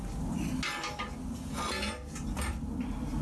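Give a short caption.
Bare steel frame of a 1998 Harley-Davidson Sportster 1200 Sport knocking and clanking as it is handled and set down on the floor: a string of sharp metallic knocks, some ringing briefly.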